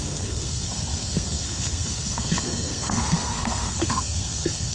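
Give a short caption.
Outdoor ambience.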